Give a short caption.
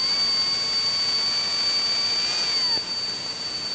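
Commander 112's electric hydraulic landing-gear pump whining as the gear retracts.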